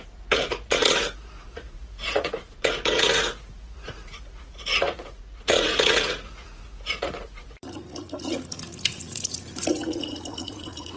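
A small steel bowl knocked and scraped across a wooden floor by a cat's paw, in a series of short clatters about one or two a second. After a sudden cut, a tap runs steadily in a thin stream into a sink.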